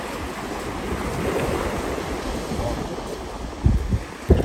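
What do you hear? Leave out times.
Wind buffeting the microphone over waves breaking on the shore, in uneven gusts.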